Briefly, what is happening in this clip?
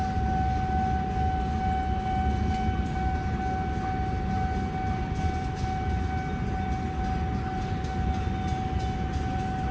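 Diesel-locomotive-hauled passenger train running past.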